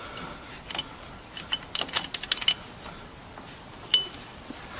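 Light metallic clicks and clinks from hand work on a John Deere 2320's front-axle steering knuckle: a single click about a second in, a quick run of about seven clicks around two seconds in, and one ringing click about four seconds in.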